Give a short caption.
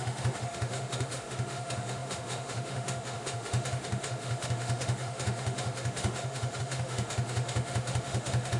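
Brother electric sewing machine running steadily: rapid needle strokes over a constant motor whine.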